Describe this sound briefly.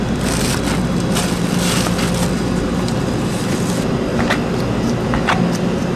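Bread dough being divided by hand.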